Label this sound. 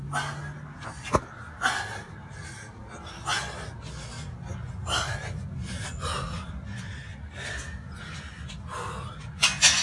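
breathing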